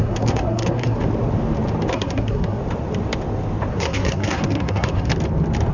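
Vauxhall Corsa driving on a wet road: a steady engine and tyre rumble, with irregular sharp ticks of raindrops hitting the camera, thickest in the middle stretch.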